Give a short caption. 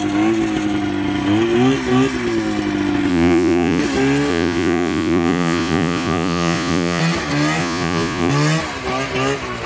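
Polaris 488 two-stroke twin engine of a custom racing lawnmower, revving up and down over and over.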